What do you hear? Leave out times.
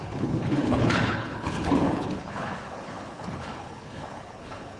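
A horse's hooves thud on the soft sand footing of an indoor arena as it canters around a jumping course. The thuds come at an irregular pace, with louder ones now and then.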